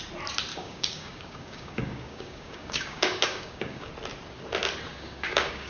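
A person chewing a mouthful of noodles and chicken close to the microphone: irregular sharp mouth clicks, about a dozen in the few seconds, over a faint room hum.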